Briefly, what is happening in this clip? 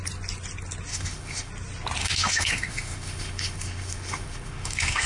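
A cat pawing at the water in a steel bowl.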